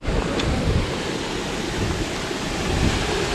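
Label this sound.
stream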